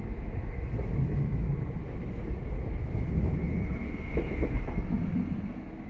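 Abellio Stadler FLIRT electric multiple unit moving out along the platform: a continuous rumble of wheels on rail with a steady high whine over it, and a few clacks over rail joints about four and a half seconds in.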